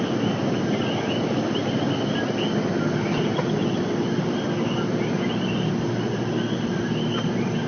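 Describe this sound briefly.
Steady nighttime chorus of insects, a dense, high-pitched chirping that repeats without pause.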